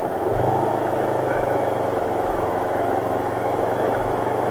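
Yamaha MT-25's 250 cc parallel-twin engine running steadily as the motorcycle rolls along, its note picking up again about half a second in, over a constant hiss.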